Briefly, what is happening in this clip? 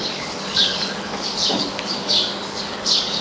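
Small birds chirping.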